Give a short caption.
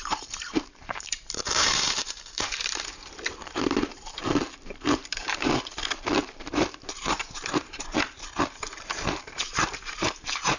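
Freezer frost crunching as it is chewed and pulled apart: a steady run of crisp crackles.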